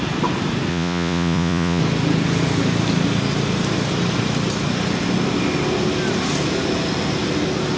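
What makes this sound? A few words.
traffic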